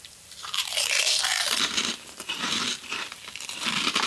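Crunching and chewing of fried pork rinds being bitten and eaten. The crunching starts about a second in, is loudest over the next two seconds, then fades to softer chewing.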